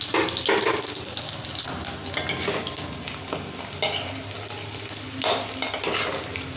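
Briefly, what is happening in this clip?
Halved hard-boiled eggs, coated in salt and turmeric, sizzling as they shallow-fry in hot mustard oil in a metal kadai. A metal spatula turning them gives occasional scrapes and knocks against the pan.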